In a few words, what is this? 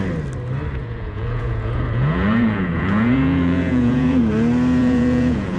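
snowmobile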